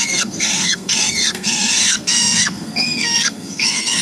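Young long-tailed shrike calling in its cage: a series of short, harsh calls, about two a second, with brief gaps between them.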